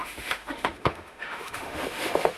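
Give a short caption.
Plastic wrapping crinkling and a cardboard box being handled while a laptop cooling pad is lifted out of its packaging: irregular rustles and sharp clicks.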